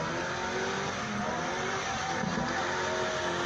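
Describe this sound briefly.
Third-generation Pontiac Firebird doing a burnout: its engine held at high revs while the spinning rear tyres squeal in a wavering, sliding pitch.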